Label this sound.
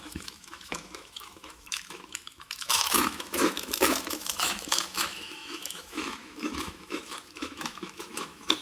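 chewing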